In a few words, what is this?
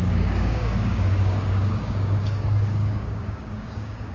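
car engine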